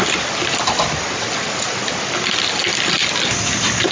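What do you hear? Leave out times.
Pre-moistened ProMix potting mix being poured from a plastic cup into a plastic seed-starting cell tray and spread into the cells by hand: faint, scattered patters and rustles.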